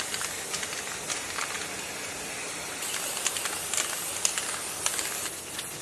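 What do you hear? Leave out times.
Aerosol spray can hissing in short spurts as blue paint is sprayed onto cast-metal electric motor end covers.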